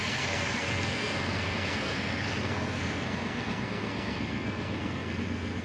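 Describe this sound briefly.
Rear distributed-power diesel locomotives of a BNSF coil train running past and moving away.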